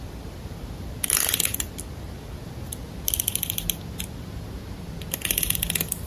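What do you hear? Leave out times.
Ratchet Ring fidget ring turned on the finger, its band giving quick runs of small, crisp ratchet clicks in short bursts with pauses between.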